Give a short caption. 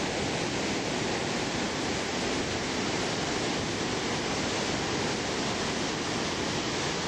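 Spokane River whitewater rapids near flood stage, rushing water making a loud, steady, even roar.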